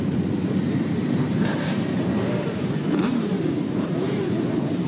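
Many sport motorcycles idling and revving at once, their engine notes rising and falling over one another.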